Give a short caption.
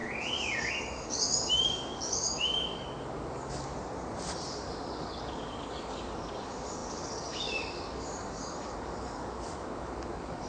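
Songbirds singing.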